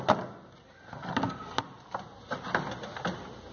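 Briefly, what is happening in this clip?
Plastic radiator fan shroud being worked out of the engine bay: a string of irregular hollow knocks and clicks with scraping as it bumps and rubs against the radiator and hoses.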